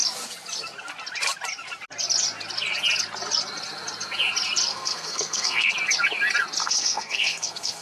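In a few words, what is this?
silverbill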